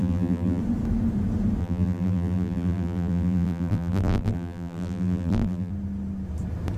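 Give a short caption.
Low, steady engine and road rumble heard from inside a car's cabin.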